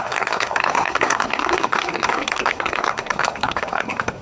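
A group of people applauding, many hand claps at a quick, uneven pace that thin out and stop near the end.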